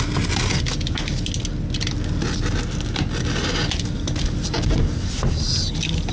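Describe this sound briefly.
A cardboard case being torn open and emptied by hand: packing tape tearing, cardboard flaps scraping and rustling.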